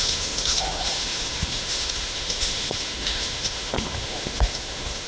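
Gandal-leaf and lentil fritters sizzling and crackling in hot oil in a wok, with three sharp knocks, the loudest about four and a half seconds in.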